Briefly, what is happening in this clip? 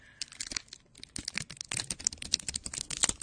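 Long acrylic fingernails scratching and tapping right on a microphone's mesh head: a dense, fast run of close crackling clicks, with a few deeper rubbing sounds from handling the mic.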